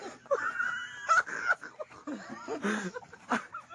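People's voices shouting in alarm, with a high-pitched held cry or scream from about half a second to one and a half seconds in, followed by shorter, lower shouts.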